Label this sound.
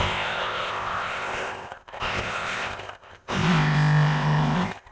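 drill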